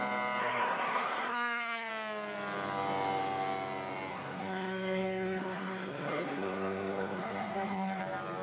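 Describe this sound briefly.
Engine of a radio-controlled Ultimate 10-300S aerobatic biplane model in flight.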